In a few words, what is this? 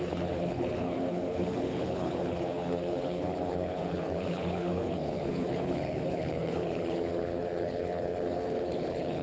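motorcycle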